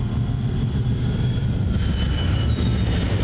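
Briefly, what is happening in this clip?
Loaded log wagons rumble past on the rails with a steady high squeal.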